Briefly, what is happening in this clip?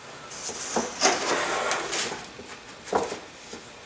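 Cardboard and paper rustling and scraping.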